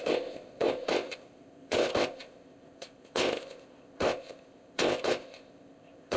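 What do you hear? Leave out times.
Rifle gunfire.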